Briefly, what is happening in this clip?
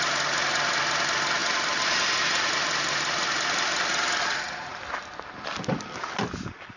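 Honda CR-V's 2.4-litre i-VTEC four-cylinder engine running steadily under the open bonnet.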